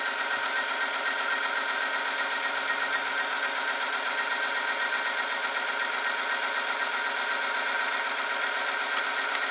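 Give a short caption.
Electric motor of a bench-top oil-film friction tester running steadily, the loaded test sample rubbing on the spinning ring in oil, giving a steady whine of several high tones.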